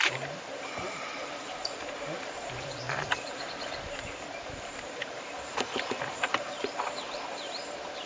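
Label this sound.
camera shutter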